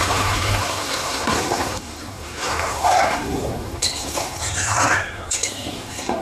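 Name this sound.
cooking pan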